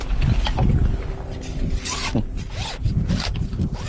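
Rustling and swishing of floating water hyacinth leaves as a fishing line is pulled through the mat, with several short rasping scrapes.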